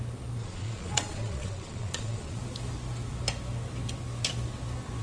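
A metal fork clicking against a plate, a handful of light clicks at uneven intervals, over a steady low hum.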